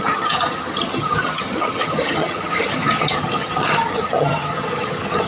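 Plastic pop tube toy being stretched and bent, its ridged sections snapping out with scattered clicks and crackles; the loudest snap comes about four seconds in.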